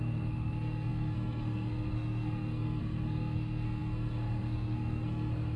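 Steady flight-deck drone of an Airbus A350-1000 in its climb after takeoff: a constant hum with several fixed tones layered over airflow noise, unchanging throughout.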